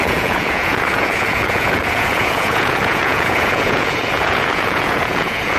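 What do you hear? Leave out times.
Steady road and wind noise of a car travelling at highway speed, heard from inside the moving car.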